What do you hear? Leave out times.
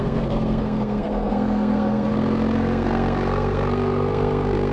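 Yamaha MT-10's crossplane inline-four engine heard on board at speed, revs climbing in long pulls and dropping away sharply several times through gear changes and corner entries.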